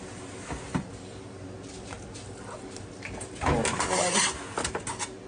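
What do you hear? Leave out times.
Metal tongs clinking and scraping against a metal baking sheet while racks of soft, pressure-cooked ribs are moved onto it. It comes as a few scattered clicks.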